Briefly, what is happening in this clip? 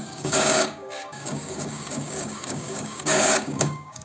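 Home printer printing a photo sheet: a repeating mechanical whir of the print head working back and forth.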